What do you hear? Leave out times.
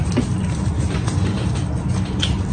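Close-up eating sounds of two people chewing a shrimp and noodle dish: soft wet mouth noises and scattered sharp clicks and smacks, over a low steady hum.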